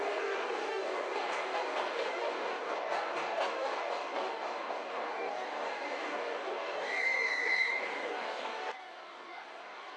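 JR West 221 series electric train running into the platform: steady rolling noise with a run of clicks from the wheels over rail joints, then a high brake squeal about seven seconds in as it slows. The sound drops suddenly to a quieter steady background near the end.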